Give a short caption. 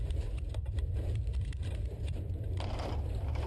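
A large outdoor shake table shaking a full-scale six-story cold-formed steel building through a simulated earthquake. A deep rumble runs under dense cracking and creaking from the straining structure.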